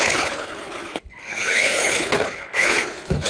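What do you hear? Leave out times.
A 1:18 scale four-wheel-drive RC drift car running on a laminate wood floor: its small electric motor whines up and down in pitch with the throttle, and its tyres scrape and skid through slides, with many clicks and knocks.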